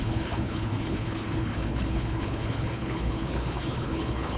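Steady background machine hum and hiss with a constant low tone.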